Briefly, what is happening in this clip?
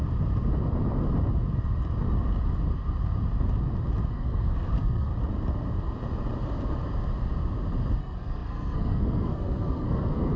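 Wind buffeting the microphone while cruising on a longboard: a steady low rushing rumble with small swells in level.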